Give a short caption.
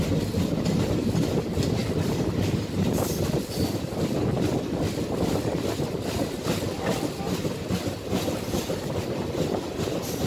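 Electric local (EMU) train running past close by, its wheels clattering over the rail joints in a steady rumble.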